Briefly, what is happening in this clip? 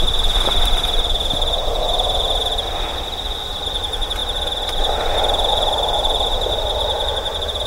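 Night insects trilling in one steady high pitch without a break, with faint rustles and a few soft knocks now and then.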